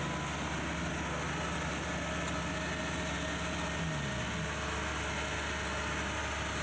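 Kubota rice combine harvester's diesel engine running steadily as the machine crawls on its tracks over aluminium ramps bridging a ditch; its engine note drops about three and a half seconds in.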